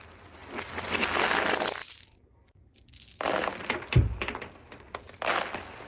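Small plastic beads clattering and rattling over a hard laminate floor, played in reverse, in three bursts. The first swells and then cuts off abruptly, and a low thump comes about four seconds in.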